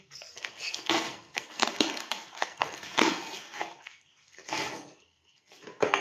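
Cardboard parcel being torn open and handled: several short rustling, scraping bursts of cardboard and packing tape, with brief pauses between them.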